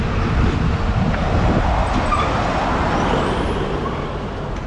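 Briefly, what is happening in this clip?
Road traffic: cars driving along a town street.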